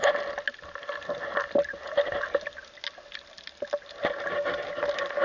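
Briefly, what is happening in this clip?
Water gurgling and sloshing around an underwater action camera.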